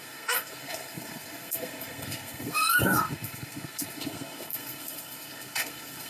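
Rain falling on a wet concrete yard, broken by several short, high, falling cries: two quick ones near the start and a longer one about two and a half seconds in.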